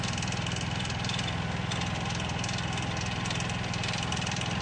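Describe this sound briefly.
Honda 3000i inverter generator running steadily.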